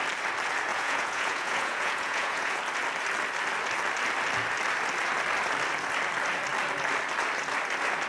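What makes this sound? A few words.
applause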